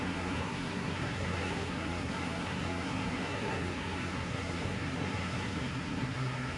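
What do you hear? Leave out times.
Flatbed tow truck's engine idling steadily, a constant low hum with a few fixed higher tones.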